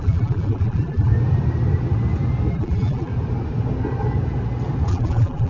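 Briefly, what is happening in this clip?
Streetcar ride heard from inside the car: a steady low rumble of the wheels on the rails.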